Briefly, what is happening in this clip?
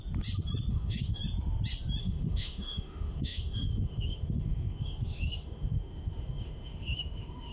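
Birds calling in short, scattered chirps.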